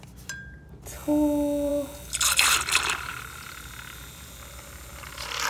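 Handheld milk frother whisking coffee and almond milk in a ceramic mug, the liquid churning and splashing, louder about two and a half seconds in and again near the end.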